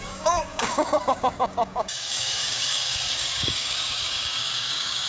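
A person laughing in a quick run of short pitched bursts. Then a steady, even hiss from a small white quadcopter's propellers as it flies low over the grass.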